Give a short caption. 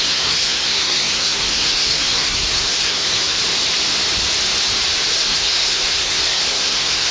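Heavy rain downpour: a steady, even hiss of rain falling on pavement, parked cars and trees.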